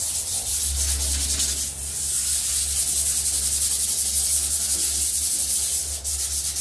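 Sanding light surface rust off a new sheet-steel gate: a steady, continuous scratching scrub of abrasive on metal.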